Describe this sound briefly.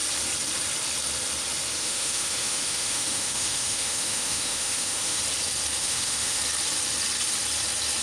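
Chicken-thigh pieces (karaage) frying in hot oil in a frying pan: a steady, even sizzle.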